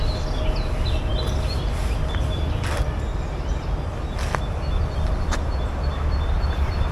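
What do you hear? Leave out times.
Woodland ambience.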